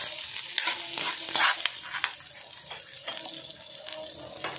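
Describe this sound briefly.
Chopped garlic, ginger and onion sizzling in hot oil in a metal wok, stirred with a metal spatula that scrapes and clinks against the pan over and over.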